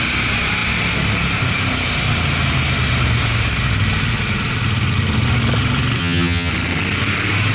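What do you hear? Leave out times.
Motorcycle riding uphill: wind rushing over the action camera's microphone on top of the Moto Guzzi California 1400 Touring's transverse V-twin engine pulling steadily.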